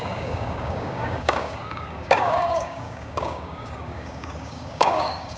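Tennis ball struck with rackets during a rally: four sharp pops spaced about a second apart, the last near the end.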